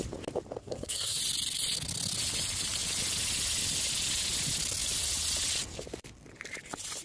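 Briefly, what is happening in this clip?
A wet clear plastic lens dome being rubbed hard with a flexible blue sheet.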